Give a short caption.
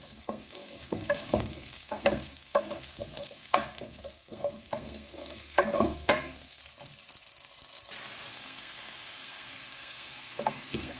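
Chicken wings and onions frying in a non-stick pan, sizzling, while a wooden spatula stirs and scrapes them, knocking against the pan again and again.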